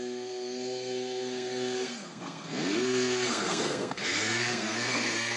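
Apache quad bike's small engine running at steady revs, then easing off about two seconds in. It revs sharply up, drops away and climbs again to a steady pitch as the quad spins donuts on loose dirt. It is loudest about three seconds in as it passes close.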